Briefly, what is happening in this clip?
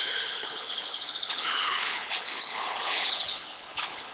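Small birds singing outdoors.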